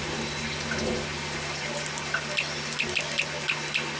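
Plastic keys of a Hammer flip phone clicking under a thumb: about six quick presses in the second half, over a faint steady hum.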